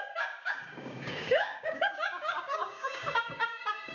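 People laughing in short, rapidly repeated bursts, with a brief breathy rush about a second in.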